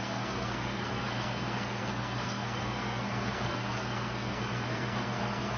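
A steady machine hum with a constant low drone and an even airy noise, like a fan or ventilation running, with a few faint tiny clicks.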